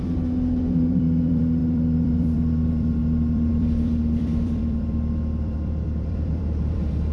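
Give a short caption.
ADL Enviro 200 bus heard inside the saloon, its engine running with the radiator cooling fan spinning: a steady, hoover-like whine over a low engine rumble.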